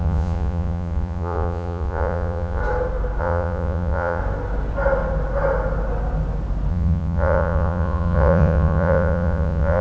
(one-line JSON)
{"title": "Berlin Bürknerstr., backyard window - a dog, someone locks a bike", "date": "2014-06-27 22:30:00", "description": "backyard continued: a dog barks (never heard before), someone locks a bike, night ambience\n(Sony PCM D50)", "latitude": "52.49", "longitude": "13.42", "altitude": "45", "timezone": "Europe/Berlin"}